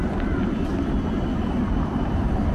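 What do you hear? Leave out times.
City street traffic ambience: a steady low rumble of passing vehicles.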